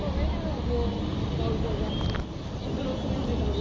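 Indistinct voices of several people talking over steady low street noise, with a short high tone and a click about two seconds in.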